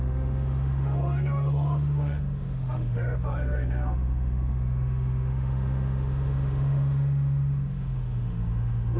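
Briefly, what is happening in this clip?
Semi truck's diesel engine heard from inside the cab, pulling through the gears as it accelerates. The engine note climbs, drops at each upshift and climbs again, several times over.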